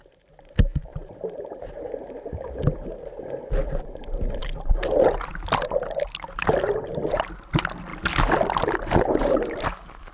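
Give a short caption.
Water churning and splashing with irregular knocks against the camera, heard from underwater and close up, as a diver grapples with a catch that is fighting back.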